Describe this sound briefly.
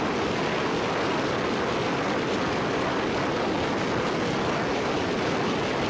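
Steady rushing road and wind noise from a car driving at highway speed, an even hiss without engine tones or knocks.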